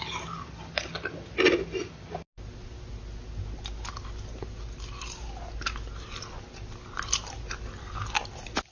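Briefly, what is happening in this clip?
A person chewing and crunching food close to the microphone: irregular crisp crunches and mouth sounds, with the low background changing abruptly a few times between clips.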